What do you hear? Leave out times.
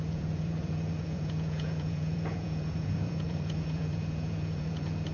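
A single click.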